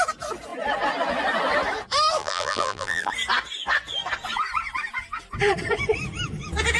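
People snickering and laughing, with some voice sounds mixed in.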